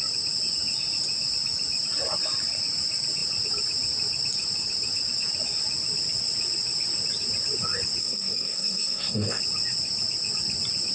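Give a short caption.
A steady chorus of night insects.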